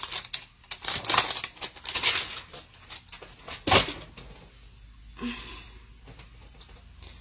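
Plastic bag crinkling and rustling in short crackles as vegetables are shaken out of it, then a single sharp thump a little past the middle.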